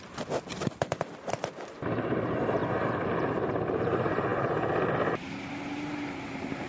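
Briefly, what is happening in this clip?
Gunfire.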